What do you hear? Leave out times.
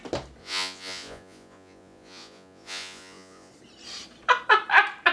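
Two men stifling laughter behind their hands: breathy snorts and wheezes through the nose and mouth.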